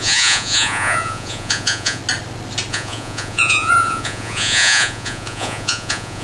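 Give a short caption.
Cockatiel chattering.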